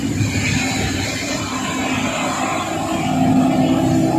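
Motorboat engine running at speed, a steady drone with rushing wind and water noise.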